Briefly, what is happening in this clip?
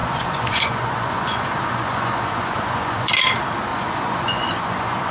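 Irregular metallic clinks and clicks of a wrench and bolt hardware working at a Jeep Wrangler shock absorber's lower mount.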